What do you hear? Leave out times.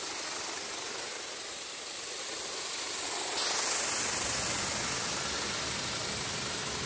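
Pressure washer running, its pump motor humming under the hiss of the water jet spraying onto a car's body to rinse off snow foam.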